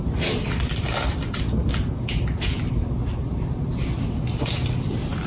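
Small plastic Lego pieces being handled, clicking and clattering against each other and the tabletop in an irregular run of light clicks.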